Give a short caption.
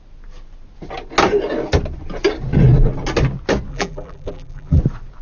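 Knocks, clicks and rattles of an old car's body parts being handled: doors, latches and loose metal trim.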